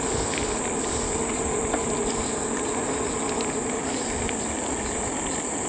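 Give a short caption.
A steady, high-pitched chorus of insects in the trees, over the rolling noise of e-bike tyres on asphalt and a low hum that slowly slides in pitch.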